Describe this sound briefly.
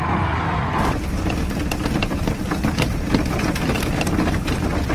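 Rain falling.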